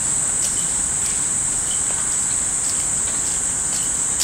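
Hanging Japanese wind chimes (fūrin) clinking here and there, a handful of light strikes with the strongest near the end, over a steady high-pitched insect drone from the trees.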